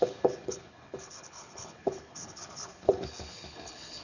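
Marker pen writing on a whiteboard: a run of short, irregular strokes and taps as letters are drawn, with a faint scratchy hiss between them.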